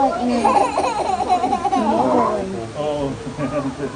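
Background chatter of people, children's voices among them, talking and babbling without clear words, thinning out over the last second or so.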